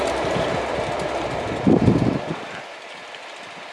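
Passing Pullman train with a Class 67 diesel locomotive moving away: its rumble and wheel clatter fade steadily, with a brief louder noise about two seconds in, and have mostly died away by about three seconds in.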